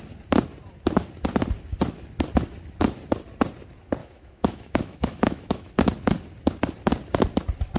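Daytime aerial fireworks shells bursting overhead in a rapid, irregular barrage of sharp bangs, several a second.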